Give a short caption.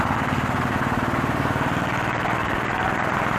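Motor scooter engine idling, a steady rapid even pulse.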